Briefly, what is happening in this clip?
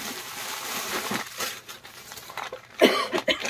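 Clear plastic packaging crinkling and cloth rustling as a packed suit is handled and unfolded.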